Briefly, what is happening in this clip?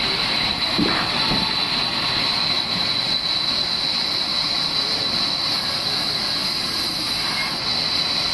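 Sawmill band saw running steadily: a high whine over a hiss that holds at one level throughout.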